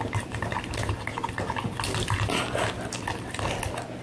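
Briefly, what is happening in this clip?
A spoon stirring glue and liquid laundry detergent together into slime in a bowl: faint, irregular small clicks and scrapes.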